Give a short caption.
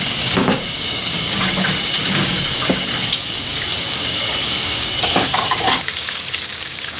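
Kitchen tap running into a steel sink while vegetables are rinsed in a plastic colander, with a few sharp knocks.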